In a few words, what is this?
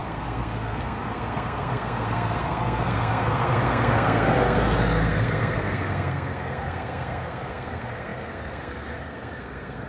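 vehicle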